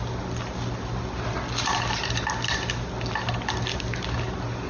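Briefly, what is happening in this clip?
Close-up chewing of a mouthful of sub sandwich topped with crisp shredded potato sticks.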